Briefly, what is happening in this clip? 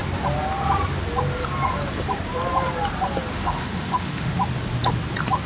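Chickens clucking.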